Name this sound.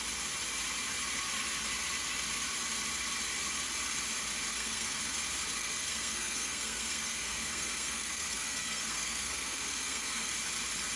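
bead milling machine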